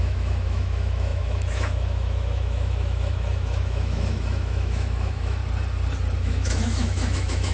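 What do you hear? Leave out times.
Scania G500's 13-litre straight-six diesel idling steadily, a deep even rumble.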